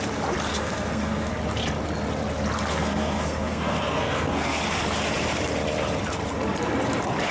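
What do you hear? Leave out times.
Engine idling steadily under gusts of wind on the microphone.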